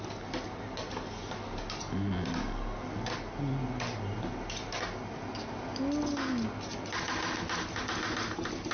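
Metal spatulas tapping and scraping on a steel ice-cream cold plate as rolled-ice-cream mix is chopped. The taps are scattered at first, then become a fast, continuous chopping clatter about six and a half seconds in.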